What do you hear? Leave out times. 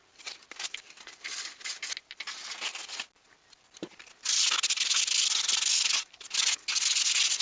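Fine 320-grit sandpaper rubbed by hand over small metal kit parts.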